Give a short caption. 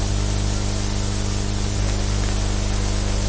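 Steady electrical mains hum, a low buzz with a faint hiss, in the recording's background.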